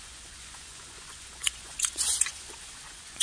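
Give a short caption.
A person eating rambutan fruit: scattered short wet clicks and smacks of chewing and sucking at the fruit.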